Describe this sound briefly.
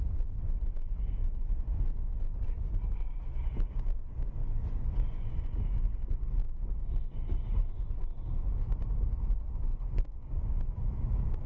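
Steady low rumble of a car being driven along a road, with engine and tyre noise heard from inside the cabin.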